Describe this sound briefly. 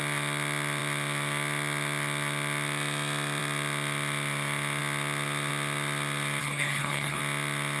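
RC model Cub's motor and propeller running at a steady cruise setting in flight, heard from inside the model's cabin: a loud, even drone whose pitch holds constant throughout.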